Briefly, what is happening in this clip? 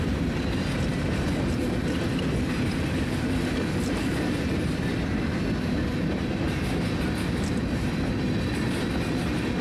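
Freight train of covered hoppers and tank cars rolling steadily through a grade crossing: a continuous rumble of steel wheels on the rails, with scattered clicks as the wheels pass over joints.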